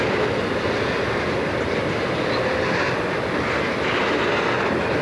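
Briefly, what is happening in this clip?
Freight cars (covered hoppers and boxcars) rolling past.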